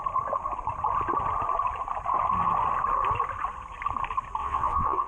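Water gurgling and bubbling with many short chirping glides and ticks, muffled as heard underwater while snorkeling.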